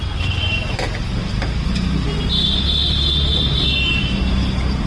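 Steady low rumble of street traffic, with two sharp clicks about a second in and a high, wavering tone from about two and a half to four seconds in.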